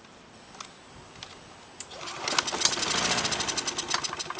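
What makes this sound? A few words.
lawnmower engine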